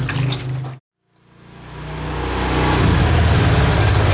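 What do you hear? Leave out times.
Water sloshing in a plastic basin as clothes are washed by hand.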